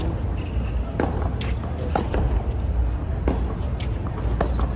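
Tennis ball struck by rackets in a baseline rally on a hard court: sharp pops every second or so, with the loudest hits about two seconds in and again near the end, and fainter hits and bounces in between.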